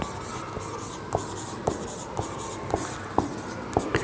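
Marker pen writing on a whiteboard: faint strokes of the felt tip, with light taps about every half second as figures are drawn.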